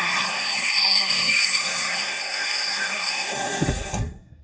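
Makita circular saw cutting through LVL beam stock, the motor and blade giving a steady whine under load. About three and a half seconds in the whine stops abruptly and a few low knocks follow.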